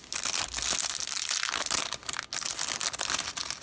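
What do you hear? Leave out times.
Clear plastic wrapper of a sealed trading-card promo pack crinkling and tearing as it is peeled open by hand.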